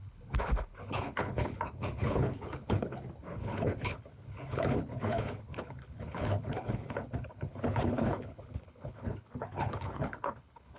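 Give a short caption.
Handling noise: irregular knocks, clicks and rustling as plastic toy train-set pieces and their packaging are moved about and set down.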